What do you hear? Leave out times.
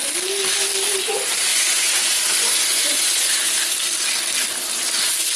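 Beef with minced garlic and ginger sizzling in a wok over high heat, stirred with a silicone spatula.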